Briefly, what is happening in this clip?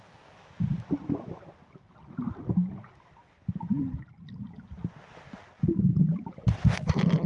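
Water gurgling and sloshing around a submerged phone microphone in uneven surges, heard muffled from underwater.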